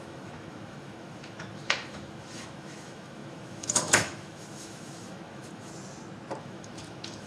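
Short knocks and clatters of steel bar clamps being handled on a wooden workbench top, loudest in a quick cluster of three or four clacks about four seconds in, with a single knock about two seconds in and fainter taps later. A faint steady hum lies underneath.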